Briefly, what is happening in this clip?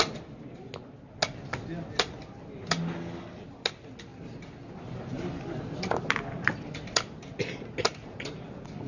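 Rapid, irregular sharp clicks of wooden chess pieces being set down and chess clock buttons being pressed in fast blitz play, dozens of them, over a low murmur of voices in a hall.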